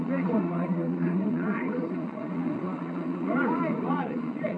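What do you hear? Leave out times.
A motorboat engine running steadily with a low hum, with indistinct voices talking over it.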